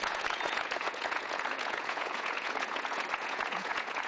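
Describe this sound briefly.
Audience applauding, breaking out all at once and keeping up steadily.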